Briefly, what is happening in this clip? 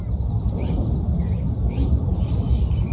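Outdoor ambience of birds chirping in many short calls over a steady high trill of insects.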